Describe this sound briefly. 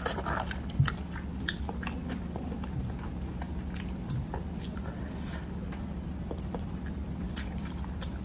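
Close-miked chewing of stir-fried sea snail meat, with wet mouth sounds and scattered sharp clicks of snail shells, over a steady low hum.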